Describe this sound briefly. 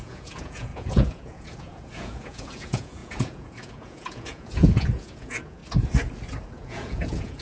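A sow grunting and snuffling, with scattered short clicks and knocks.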